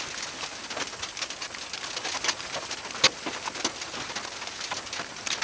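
Light rain: scattered raindrops tapping irregularly, with one sharper drip about three seconds in.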